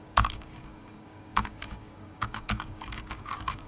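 Computer keyboard being typed on: a single sharp keystroke about half a second in, another about a second later, then a quick run of keystrokes.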